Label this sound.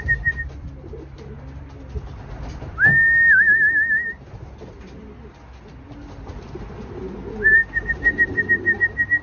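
whistle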